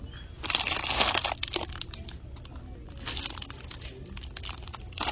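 Crinkly plastic bags of Twizzlers candy rustling as they are handled and pulled off a wire rack, in three bouts starting about a second in.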